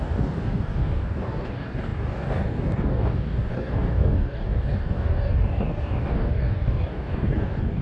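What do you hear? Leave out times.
Wind buffeting the microphone of a moving motor scooter, a steady low rumble with the scooter's engine and road traffic underneath.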